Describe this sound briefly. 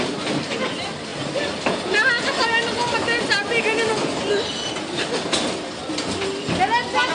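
Bumper cars running around a rink, a steady rumbling clatter of the cars' motors and rubber bumpers on the floor.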